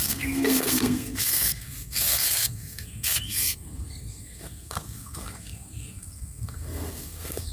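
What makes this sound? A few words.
handling noise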